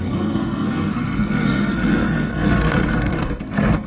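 Carving chisel pushed by hand through lime wood (basswood), paring off chips with a scraping sound. The strokes grow louder, with the strongest cut just before the end.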